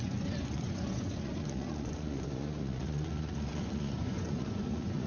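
Engine of a custom Tron-style lightcycle motorcycle running as it rolls slowly, a steady low rumble.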